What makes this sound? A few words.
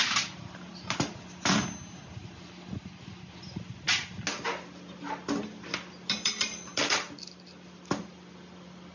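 metal parts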